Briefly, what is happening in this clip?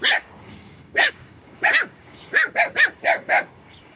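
A young puppy barking repeatedly in short, high-pitched yaps, about two dozen in quick bursts of two or three. They are warning barks at an intruder near the puppies' lair.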